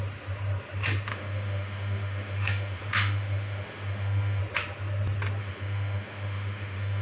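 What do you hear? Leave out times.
Knife shaving a bar of chocolate on a plastic cutting board: irregular sharp clicks as the blade strikes the board, about eight in all, over a steady low hum.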